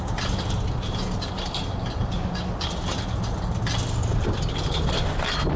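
Crunching footsteps and rustling while walking, with short high beeps from an FPV drone's lost-model buzzer sounding on and off, which signal where the crashed drone lies.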